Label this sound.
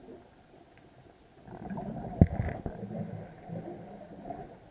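scuba bubbles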